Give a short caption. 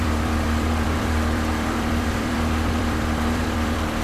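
Pontoon boat's outboard motor running steadily at medium speed, heard close to the motor: a deep, even drone with a steady hum above it and a wash of water and wind noise.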